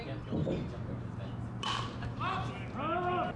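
A baseball pitch popping sharply into the catcher's mitt about two seconds in, followed at once by a drawn-out shouted call.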